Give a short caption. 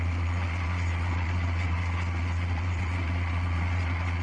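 IHC 956 tractor's six-cylinder diesel running steadily under load, heard from the cab, with a steady mechanical whine over the engine's low hum.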